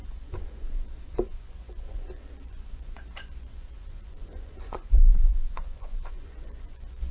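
Light clicks and taps of flat cut-out story pieces being set down on a felt-covered table, with one louder, low thump a little past the middle.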